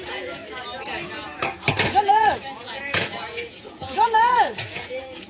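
Voices talking and exclaiming, with two sharp knocks about one and a half and three seconds in.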